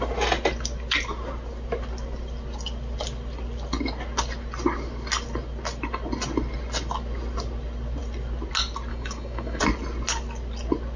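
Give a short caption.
A person chewing and biting battered fried food, with faint, irregular crunches and mouth clicks.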